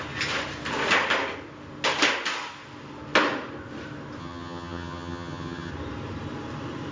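Several knocks and clatters in the first few seconds as a baking tray and other kitchen things are handled and set down on a table, then only a steady low hum.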